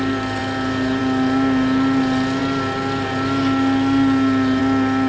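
A steady sustained drone holding one low pitch with a stack of overtones over a low hum, wavering slightly in pitch.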